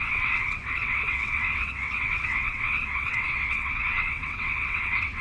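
A dense chorus of many frogs calling together, a steady high-pitched mass of sound that cuts off abruptly near the end.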